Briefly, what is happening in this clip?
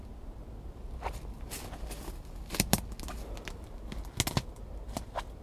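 Footsteps through long grass and undergrowth, with vegetation rustling and twigs crackling underfoot as a series of scattered sharp clicks.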